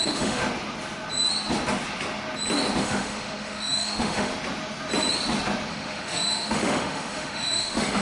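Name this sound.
punch press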